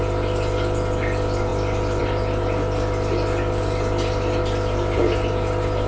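Aquarium pump humming steadily with a faint wash of moving water.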